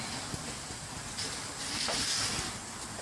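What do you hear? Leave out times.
A quiet small room with faint, scattered noises: a few short clicks and brief breathy sniffs or breaths, with light rustling as people and the handheld camera move about.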